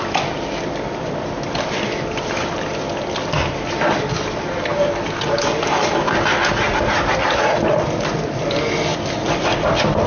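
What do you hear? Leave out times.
Kitchen knife cutting raw turkey meat on a plastic cutting board, starting just after a moment of silence: irregular sharp taps of the blade on the board between quieter sounds of the meat being handled.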